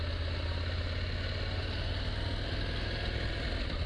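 Adventure motorcycle's engine running steadily at low speed with a deep, even hum as the bike rolls along.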